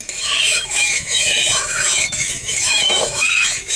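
A metal spatula scraping around the inside of a metal kadai, spreading hot oil across the pan, in repeated strokes about twice a second. It starts suddenly just after the beginning.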